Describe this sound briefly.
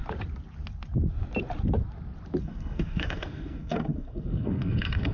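Scattered knocks and clicks of fishing gear being handled on a kayak.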